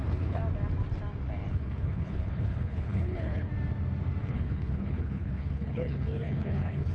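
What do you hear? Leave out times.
Steady low rumble of engine and road noise inside a car's cabin, with faint voices underneath.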